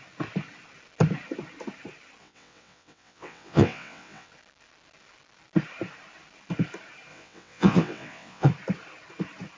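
Computer keyboard keystrokes and mouse clicks: scattered sharp taps, some single and some in short clusters, with pauses of a second or two between them.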